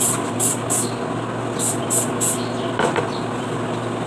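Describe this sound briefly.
Hand-held trigger spray bottle misting water onto laundry for ironing.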